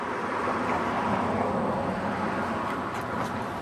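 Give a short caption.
Amtrak passenger train coming in.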